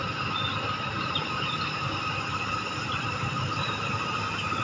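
Hitachi amphibious excavator's diesel engine running steadily under load, with a steady high whine over the engine note.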